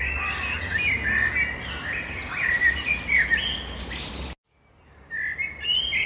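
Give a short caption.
Small birds chirping and twittering in quick, short calls. It is a short recording looped.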